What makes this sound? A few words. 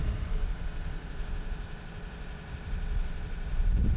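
excavator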